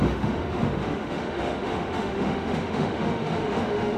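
New York City subway car running through a tunnel, heard from inside the car: a loud, steady rumble of wheels on the rails, with a slightly sharper knock right at the start.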